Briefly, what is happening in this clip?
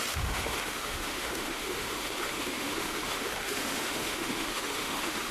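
Shallow river water running over rocks.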